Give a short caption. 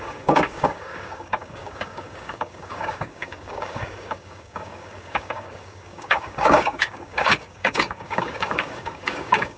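Pliers and thin electrical cable being handled as copper wire cores are pulled out of their plastic sheathing: scattered clicks, knocks and scraping.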